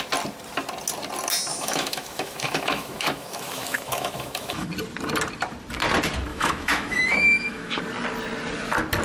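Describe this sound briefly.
A key being jiggled and worked in a brass lever-handle door lock that won't open easily: repeated irregular metallic clicks and rattles, with the key ring jingling.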